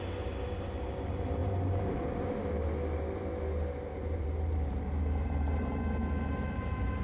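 A deep, steady rumbling drone with thin sustained tones held above it.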